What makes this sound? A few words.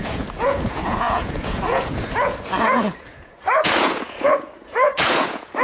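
dog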